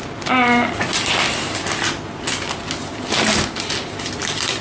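Gift wrapping paper rustling faintly in short bursts as fingers pick at the tape to open a wrapped present. A brief pitched voice-like sound comes about half a second in.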